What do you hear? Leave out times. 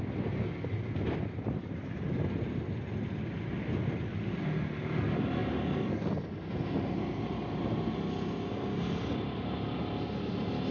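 Motorcycle engine running while riding along a road, its note rising and falling as the speed changes, with other traffic passing.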